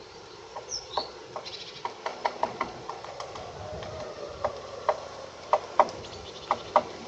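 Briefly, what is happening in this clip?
Great spotted woodpecker pecking at bark with its bill.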